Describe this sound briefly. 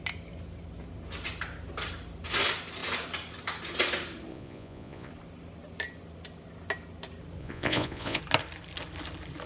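Kitchen clatter of glassware and utensils: repeated clinks and knocks on a countertop while drinks are made, with a few short rushing noises, over a steady low hum.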